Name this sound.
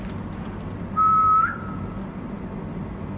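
whistling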